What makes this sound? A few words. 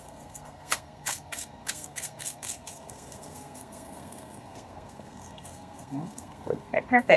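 plastic wrap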